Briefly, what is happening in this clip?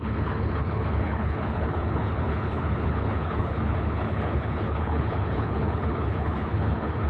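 Heavy farm machinery running steadily: a loud, continuous engine rumble with a dense mechanical clatter, as of a combine harvester working a wheat field.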